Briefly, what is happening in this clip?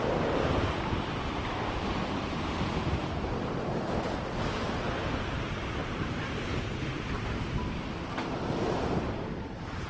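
Black Sea surf breaking and washing up a pebble beach, swelling and easing with each wave, with wind buffeting the microphone.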